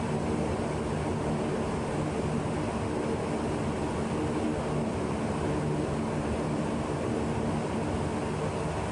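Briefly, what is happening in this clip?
Saab 2000's Rolls-Royce AE 2100 turboprop and six-blade propeller running at taxi power, heard from inside the cabin as a steady drone.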